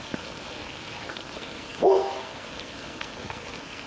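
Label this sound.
dog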